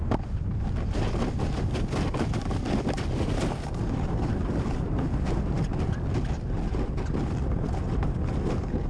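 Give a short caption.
Wind buffeting the microphone during a fast run down a snow slope, a heavy rumble, mixed with the hiss and scrape of edges carving through snow.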